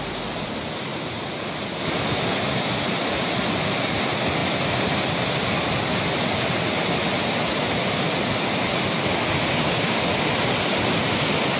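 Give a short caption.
Steady rush of heavy floodwater churning and surging.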